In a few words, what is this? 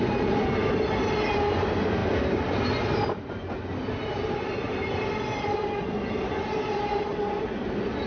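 freight train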